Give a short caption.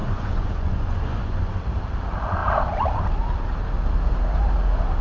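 Steady city road traffic: car engines and tyres rumbling as vehicles pass through an intersection.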